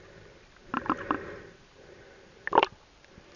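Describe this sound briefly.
Muffled underwater gurgling and water movement around a submerged camera, uneven throughout, with scattered sharp clicks and knocks.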